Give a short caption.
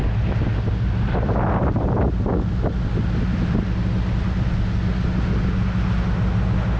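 Boat engine running steadily while trolling, with wind buffeting the microphone over it, loud enough to make talking hard to hear.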